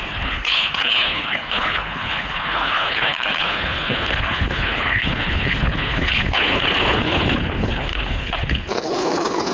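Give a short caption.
Skateboard wheels rolling over pavement with a continuous grinding noise, broken by occasional sharp clacks of the board.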